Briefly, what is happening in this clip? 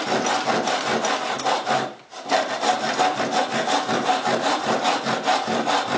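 Handsaw making a rip cut along the grain of a wooden board, in continuous back-and-forth rasping strokes. There are three brief pauses.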